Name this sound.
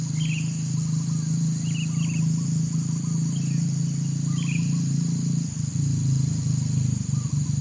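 insects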